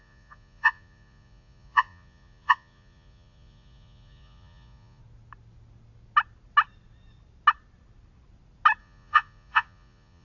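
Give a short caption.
Turkey yelping.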